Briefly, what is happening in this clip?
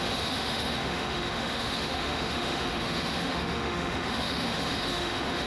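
Metal lathe running steadily, turning a brass fitting, with brass chips coming off the cutting tool. A constant machine drone with a higher hiss over it that breaks off briefly a few times.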